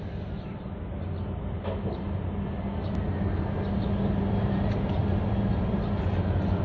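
A large container ship's engines: a low, steady drone with a deep hum, slowly growing louder as the ship comes in.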